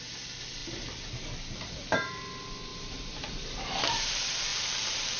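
Butter sizzling in a hot stainless steel skillet, with a metallic clink and a brief ring about one and a half seconds in. About three and a half seconds in, chopped onion goes into the pan and the sizzle gets louder.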